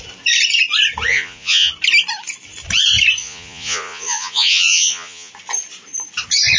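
A flock of budgerigars chattering: repeated bursts of high, wavering chirps and warbles, with a few low thumps among them.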